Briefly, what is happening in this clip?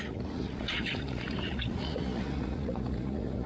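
Water lapping against a plastic kayak's hull, with scattered light splashes and clicks as a squid is reeled in and lifted out of the water.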